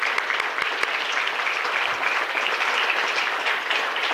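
Audience applauding steadily, with a few sharp individual claps standing out in the first second.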